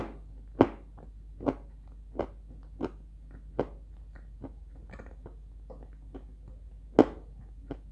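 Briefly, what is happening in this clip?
A person chewing and crunching dry edible clay close to the microphone: a string of irregular sharp crunches, a few of them much louder than the rest.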